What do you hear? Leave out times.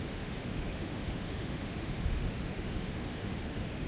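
Steady wind noise on the microphone over the rush of water flowing through a canal spillway.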